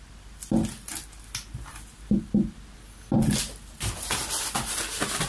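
Several sharp knocks of objects being handled on a plastic-covered table, the first the loudest, then from just past halfway a longer stretch of rustling and clattering.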